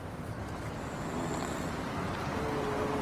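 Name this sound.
street ambience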